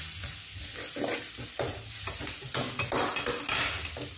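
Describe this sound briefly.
Chicken and sliced chilies frying in oil in a wok with a steady sizzle, while a metal spatula stirs them, scraping and clacking against the pan again and again at an irregular pace.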